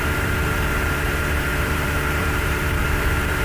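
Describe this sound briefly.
Steady background hum and hiss carrying several constant tones, unchanging throughout.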